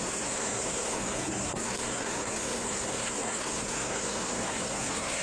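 Steady hiss of rain falling, with a single sharp click about one and a half seconds in.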